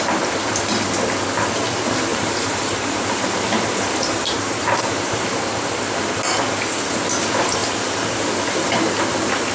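Steamed veg momos frying in hot oil in a wok: a steady sizzle, with a metal spoon clinking against the pan a few times as they are turned, the loudest clink about six and a half seconds in.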